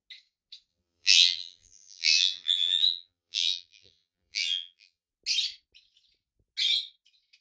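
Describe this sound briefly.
Lovebirds calling back and forth, pet lovebirds answering lovebirds on a television video.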